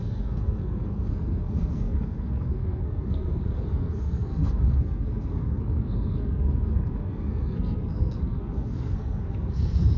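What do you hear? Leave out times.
Road noise inside a moving car's cabin: a steady low rumble of tyres and engine.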